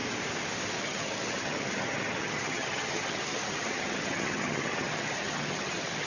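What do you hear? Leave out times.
Gravity-feed paint spray gun hissing steadily as compressed air atomises paint onto a car body, with a high-pitched edge to the hiss.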